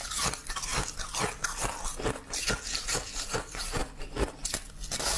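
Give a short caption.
Close-miked crunching of frosty ice chunks being bitten and chewed: a dense, continuous run of crisp crackles and scrapes.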